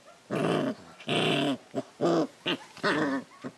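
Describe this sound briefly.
Two 40-day-old Akita puppies play-fighting, growling in repeated short bursts with a few high yips.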